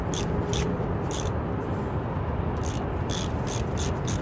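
Ratchet wrench clicking in short, irregular bursts as the front brake caliper bolts are tightened, over a steady low background rumble.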